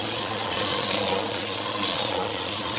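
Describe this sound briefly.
Numatic Hetty cylinder vacuum cleaner running steadily, its motor hum under a rushing suction noise from the crevice tool on stair carpet. The suction sound swells and fades as the tool is worked along the step.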